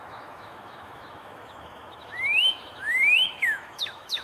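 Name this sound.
northern cardinal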